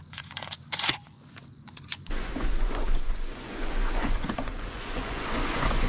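A few light clicks and knocks as a shotgun is handled. Then, about two seconds in, a sudden loud rustling with a low rumble as the Hobie pedalboard, carrying the camera on its mount, is dragged through tall grass.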